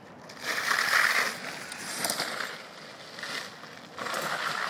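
Battery-electric go-kart with chain drive accelerating away over damp asphalt: a rushing tyre and drive noise with no engine note, swelling about a second in, easing, and swelling again near the end.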